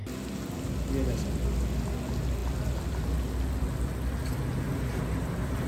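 Chicken curry sizzling in a cast iron karahi as it is stirred with a metal spatula, over a steady low rumble. The sound sets in suddenly less than half a second in.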